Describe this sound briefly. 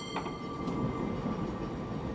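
San Francisco cable car running along its rails with a loud, steady rumble from the car and its cable.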